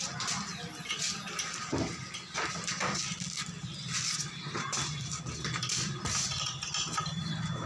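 Irregular small metallic clicks and scrapes of a spanner and fingers working the screws and clips that hold power transistors to a power amplifier's metal heatsink.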